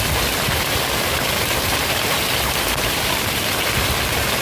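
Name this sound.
rain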